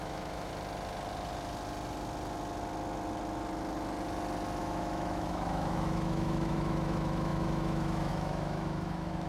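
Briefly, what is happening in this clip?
Mercedes-Benz Actros 2543 tractor unit's 12.8-litre straight-six diesel idling steadily.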